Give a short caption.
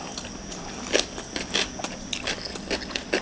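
Close-up eating sounds: chewing and crunching of crispy fried food and rice, with many short, sharp mouth clicks and smacks scattered throughout.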